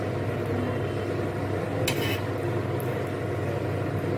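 Cooking oil poured in a thin stream into a non-stick kadai, a faint steady trickle, with one brief sharp sound about two seconds in.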